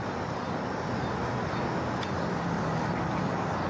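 Steady outdoor golf-course background noise with a single crisp click about two seconds in: a wedge striking the ball on a short pitch shot from just off the green.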